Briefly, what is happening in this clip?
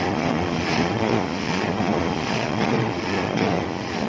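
Heavy construction machinery running steadily and loudly, a dense rumbling noise with irregular small knocks through it, during tremie concreting of a bored pile.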